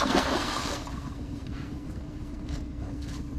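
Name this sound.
motor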